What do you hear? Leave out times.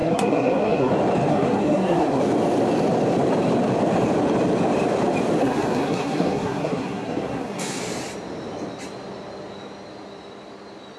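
MBTA Orange Line subway train passing close by.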